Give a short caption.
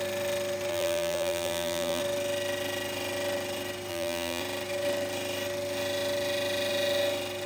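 Disc sander running, its abrasive disc grinding the edge of a black plastic recoil-pad back plate.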